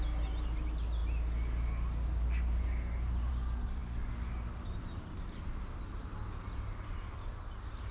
rurberg, hohenhövel, nature and traffic
in the morning time, the crickets in the nearby grass area and the constant traffic here esp. motorbikes in the distant
soundmap d - social ambiences and topographic field recordings
28 June 2010, 12:30